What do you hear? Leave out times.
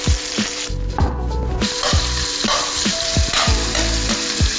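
Chicken thighs sizzling as they brown in hot oil in a stainless-steel pan, with sharp clicks and scrapes of a utensil turning and lifting them.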